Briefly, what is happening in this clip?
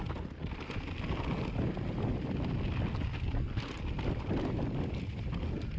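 Wind buffeting the bike-mounted camera's microphone, mixed with the steady rumble of mountain bike tyres rolling fast over a dirt trail.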